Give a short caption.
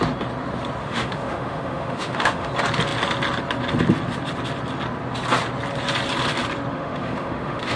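Plastic wrap crinkling and rustling as it is peeled off a metal mixing bowl.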